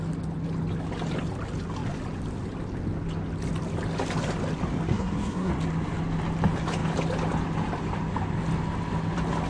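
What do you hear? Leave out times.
Tour boat's engine running with a steady low drone under water and wind noise, slowly growing louder.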